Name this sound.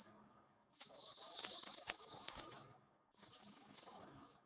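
spray can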